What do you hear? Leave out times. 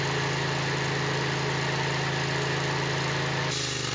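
Spartan riding mower running with its cutting deck engaged: the engine and the belt-driven deck pulleys turning at a steady speed, a continuous hum.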